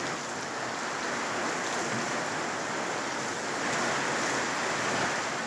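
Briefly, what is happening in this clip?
Heavy downpour in a thunderstorm.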